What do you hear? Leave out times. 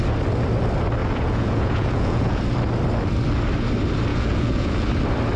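Motorcycle riding at around 90 km/h: the engine runs steadily under a constant rush of wind and road noise.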